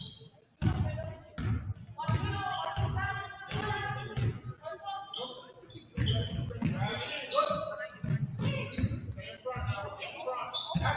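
A basketball dribbled on a hardwood gym floor in repeated bounces, with voices shouting in the gymnasium.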